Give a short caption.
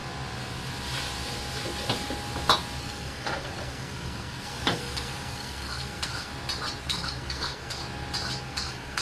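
Commercial wok burner running hard with a steady roar while a bean sprout and garlic chive stir-fry sizzles in the wok.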